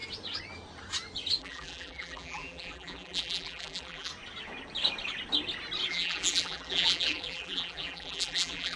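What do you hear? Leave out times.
Zebra finches and other small aviary birds chirping and calling continuously in many short, high notes.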